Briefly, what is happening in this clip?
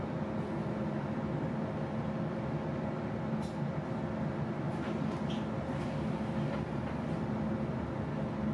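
Scania N230UD double-decker bus's five-cylinder diesel engine and drivetrain running steadily while the bus is under way, heard from the upper deck, with occasional light clicks and rattles.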